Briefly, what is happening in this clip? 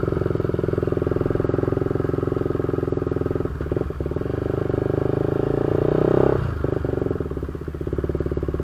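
Sport motorcycle engine running at low speed while riding slowly.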